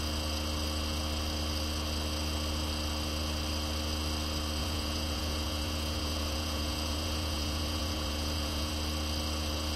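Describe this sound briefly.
Steady electrical mains hum: a low, unchanging drone with a few fainter steady higher tones over light hiss.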